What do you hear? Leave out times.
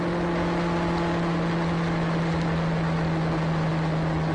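Motorcycle engine running at a steady cruise over wind and road noise.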